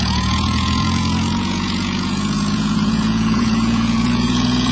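Diesel tractor engines pulling hard under full load in a tractor tug-of-war. Their steady note climbs slowly in pitch, and a faint high whine sounds over the first couple of seconds.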